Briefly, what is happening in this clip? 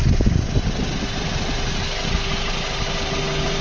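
Portable air compressor running with a steady whine over a low mechanical hum.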